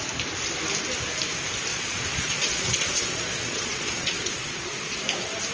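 Heavy rain pouring onto a brick-paved courtyard: a steady hiss of rain with many scattered sharp drop ticks.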